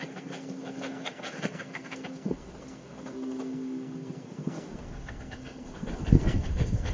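Six-month-old husky puppy panting in rapid, even breaths right at a GoPro strapped to her harness. About five seconds in, low rumbling and thumps take over as she gets up and moves, shaking the harness-mounted camera.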